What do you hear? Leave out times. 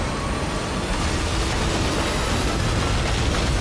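A loud, dense rumbling roar, heaviest in the lows, that slowly grows louder, with a thin high tone gliding upward through it: a movie-trailer build-up rumble.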